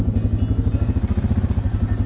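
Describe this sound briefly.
Motorcycle engine running at low speed with a fast, even, steady pulse.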